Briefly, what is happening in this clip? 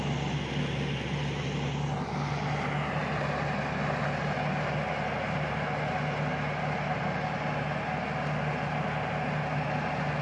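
Gafner Duo manure spreader running while spreading manure.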